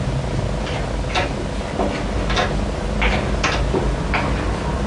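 Light, sharp metal clicks, irregularly spaced about one or two a second, from hand work on the outboard end of a Standard Modern 10-inch lathe's headstock spindle, over a low steady hum.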